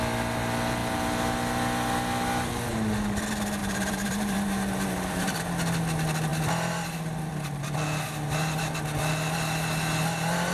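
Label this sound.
race car engine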